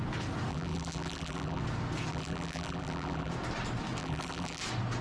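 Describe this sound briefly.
Thin Bible pages rustling and flipping in a string of short swishes as the pages are leafed through, over a steady low hum.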